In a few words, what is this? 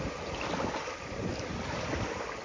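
lake waves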